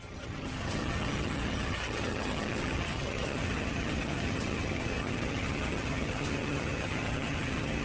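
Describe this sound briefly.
Mudskipper longtail mud motor, a 16 hp 420cc single-cylinder four-stroke, running steadily and pushing the jon boat along the river.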